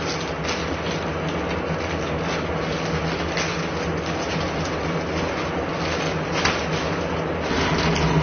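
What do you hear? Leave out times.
Water in a pot on an induction hob crackling and bubbling as it heats toward the boil, over a steady low hum.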